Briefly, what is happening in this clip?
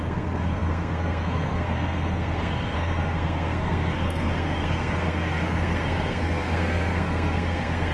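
Steady low diesel engine hum of heavy earthmoving machinery.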